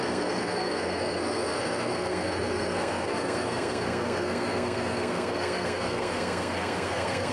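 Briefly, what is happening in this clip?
Aircraft engines running steadily and loudly, a constant high whine over a deep hum with little change in pitch.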